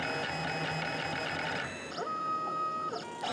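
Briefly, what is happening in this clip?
Printrbot Simple Metal 3D printer's stepper motors whining in quickly shifting tones as the print head moves back and forth laying down plastic.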